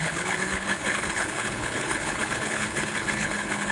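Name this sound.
mixer grinder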